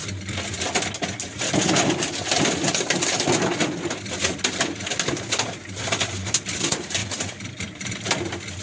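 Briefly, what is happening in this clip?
Small boat engine running steadily at a low pitch, with scattered clicks and knocks over it.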